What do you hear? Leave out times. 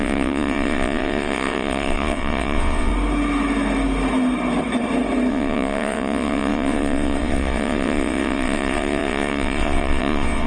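A Pro Truck race truck's engine, heard from inside the cab, running at racing speed with its pitch rising and falling again and again as it accelerates down the straights and lifts for the turns, over a steady low rumble.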